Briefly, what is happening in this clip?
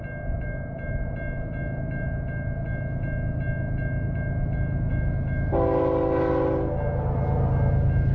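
Grade-crossing warning bell ringing steadily while a freight train's rumble grows as it approaches.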